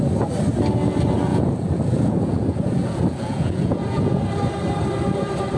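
Engine of a loaded Mazda livestock truck running with a steady low rumble as the truck reverses.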